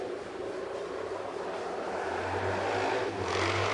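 A passing vehicle: a low engine rumble and a rushing noise that grow louder, peaking near the end.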